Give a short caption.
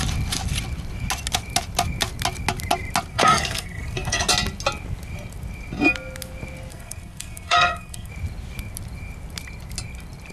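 Tomato and vegetable sauce sizzling in a cast-iron Dutch oven as it is stirred with a wooden spoon.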